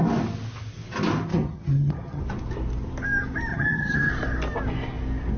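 A rooster crowing once, a single drawn-out call of about a second and a half in the second half, over the low steady rumble of a wood fire burning in a sheet-metal box stove.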